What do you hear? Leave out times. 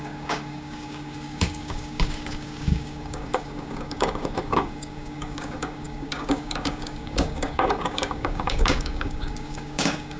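Metal brake parts, bolts and hand tools clinking and clanking at irregular intervals while a brake caliper and adapter bracket are test-fitted to a front hub.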